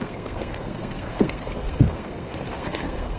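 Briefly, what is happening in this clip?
Water lapping against the hull of a bass boat in the wind, a steady wash of noise.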